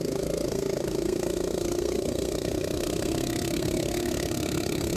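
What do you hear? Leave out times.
A mini bike's small single-cylinder engine, fitted with an aftermarket Mikuni carburetor and a straight-pipe header, running on a test ride.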